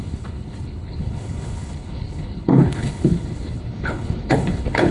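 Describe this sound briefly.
Knocks and clunks as a capsule polisher's brush and its perforated metal case are handled against a wooden tabletop: a few sharp knocks.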